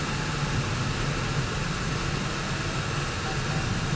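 Car driving slowly on a dirt road, heard from inside the cabin: a steady low engine drone with tyre and road rumble.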